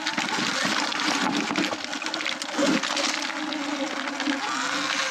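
Sur Ron X electric dirt bike riding a dirt trail. A steady, slightly wavering hum from the electric motor and drivetrain sits under dense crackling and clicking from the tyres over dirt, twigs and leaves.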